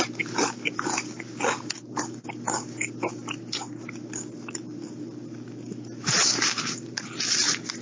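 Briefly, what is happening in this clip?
Close-miked crunching and chewing of crisp chips, bite after bite with short pauses between.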